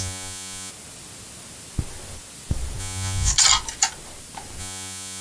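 Workbench handling noise: soft bumps of hands and a tool on the cloth mat, then a sharp click about halfway through with a smaller one just after, as metal tweezers work on the opened phone's board.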